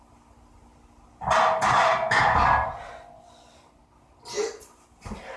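A loaded barbell is racked onto a power rack's steel hooks about one and a half seconds in. It makes a quick run of loud metal clanks and a short ring that fades within about a second. Two fainter, shorter knocks come near the end.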